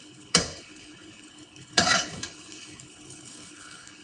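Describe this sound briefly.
Slotted metal spatula stirring cooked rice in a metal pot, with a handful of sharp clanks and scrapes against the pot.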